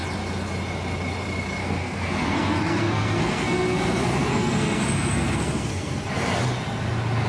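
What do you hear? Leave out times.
The ship's twin 540 hp Yuchai marine diesel engines running under way, a steady low drone.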